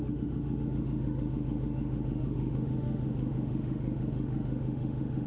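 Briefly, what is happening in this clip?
Subaru WRX STI's turbocharged flat-four started through an AWE Touring exhaust: the starter cranks briefly.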